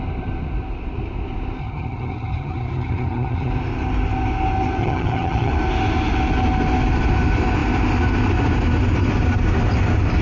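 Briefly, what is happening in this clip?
Electric locomotive and freight train passing at track side.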